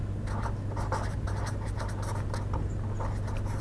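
Pen writing on paper: faint, irregular scratching strokes as words are written, over a low steady hum.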